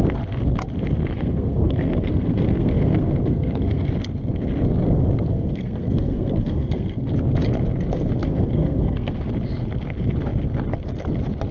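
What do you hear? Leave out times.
Mountain bike descending a loose gravel and rock trail at speed: steady wind on the microphone and the rumble of tyres over stones, with scattered clicks and knocks as the bike rattles over rocks.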